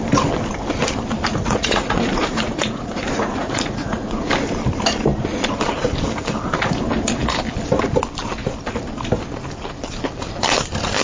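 Close-up eating sounds: chewing and biting into crisp fried snacks such as a potato chop, a steady run of small crunches and mouth clicks, with two louder crunches near the end.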